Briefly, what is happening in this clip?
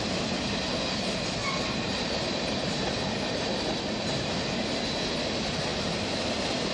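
Freight cars of a passing freight train rolling by close up, a steady loud rumble and clatter of steel wheels on the rails.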